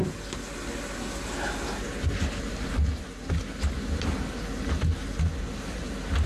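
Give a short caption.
Electric drain-cleaning machine running with its cable in a grease-clogged kitchen drain line: a steady low hum under irregular knocks and rattles.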